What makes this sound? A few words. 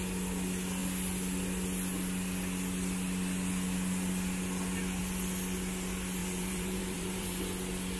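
machine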